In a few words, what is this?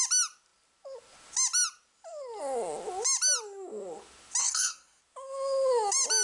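dog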